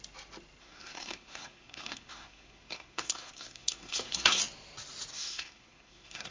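Scissors snipping thin slivers off the edges of cardstock: a series of crisp snips and scrapes, bunched together about halfway through, with card rustling as it is handled.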